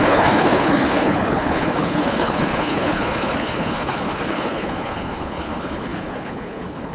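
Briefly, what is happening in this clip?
DUEWAG U2-series Stadtbahn train pulling out of an underground station: the traction-motor whine rises steadily in pitch as it accelerates and the running noise grows louder.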